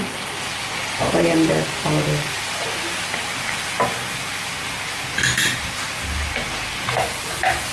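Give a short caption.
Chicken pieces and sliced onions frying in a pan with a steady sizzle. A wooden spatula now and then knocks and scrapes against the pan as the chicken is stirred.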